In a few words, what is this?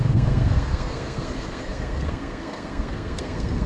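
vehicle engine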